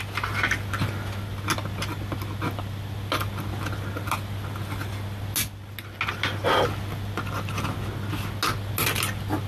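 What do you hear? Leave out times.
Scattered sharp clicks and taps from handling an LED spotlight housing and its LED board.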